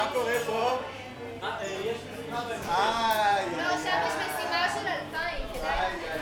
Binyamin mi-Tudela St, Acre, Israel - Falefel shop in Acre
Falefel shop in Acre